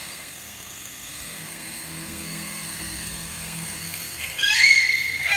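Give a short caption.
Small remote-control toy helicopter's electric rotor motor whirring with a steady high whine.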